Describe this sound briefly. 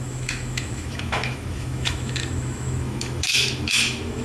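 Small steel lock parts being handled and fitted by hand with pliers.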